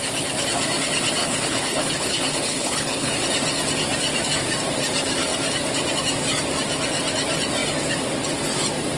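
Wire whisk scraping and stirring around a nonstick frying pan of chicken stock reducing over the burner: a steady rasping swish over the simmer, with a few light clicks near the end as the whisk comes out.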